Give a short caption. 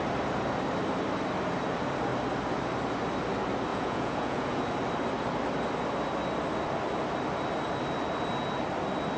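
Steady, loud machinery noise of a fishing vessel's engine room, where the 2000 hp Deutz diesel main engine runs along with cooling fans and pumps.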